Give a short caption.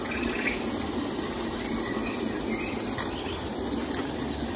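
Small live-steam garden-railway Garratt locomotive running with a train of wagons: a steady steam exhaust and wheels on the rails. A few short bird chirps come through now and then.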